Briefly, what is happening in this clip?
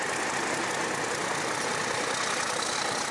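Locomotives passing close by on the rails in spliced shots. A Class 47 diesel-electric runs past with steady engine and wheel noise.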